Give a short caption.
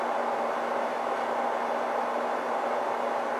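Steady room noise: an even hiss with a faint low hum.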